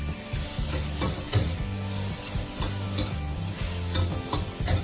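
Metal wok ladle stirring and scraping mushrooms around a stainless steel wok over a gas flame, with a steady sizzle of frying and several sharp knocks of the ladle against the wok.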